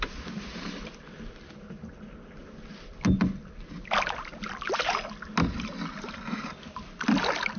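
Water splashing and sharp knocks against the boat as a hooked channel catfish is brought alongside and landed. A few hard knocks come about three seconds in and again past five seconds, with rushing splashes between them and near the end.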